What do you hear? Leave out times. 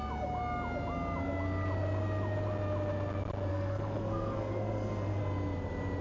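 Fire engine siren wailing over a steady low rumble of the truck. The siren's pitch rises and falls slowly.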